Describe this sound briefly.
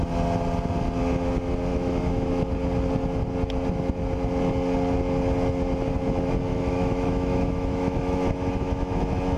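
KTM RC200's single-cylinder engine running at a steady cruise.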